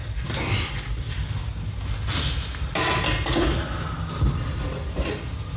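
A few light clicks and knocks of a hand tool working on the steel door hinge, with a sharper click about three seconds in and another about four and a half seconds in, over a low steady hum.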